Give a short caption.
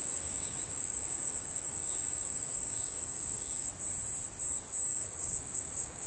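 Cicada singing.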